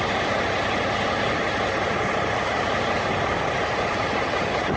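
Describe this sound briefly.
Carrier Transicold XTC trailer refrigeration unit running steadily during its pretrip electrical-current test, with a steady machine drone.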